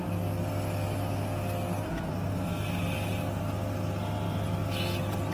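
Hydraulic excavator's diesel engine running as a steady low drone, heard from inside the cab while the boom and bucket work snow, with a brief hiss about four and a half seconds in.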